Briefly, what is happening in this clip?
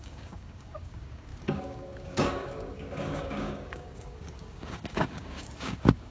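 A chicken's low, drawn-out clucking call, with a few sharp taps and crunches.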